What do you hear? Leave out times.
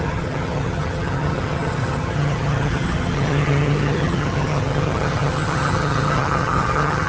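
Car wash tunnel equipment heard from inside a car's cabin, over a steady low rumble.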